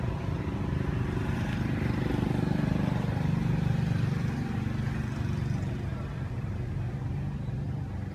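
A steady low engine rumble, swelling slightly about one and a half to three and a half seconds in.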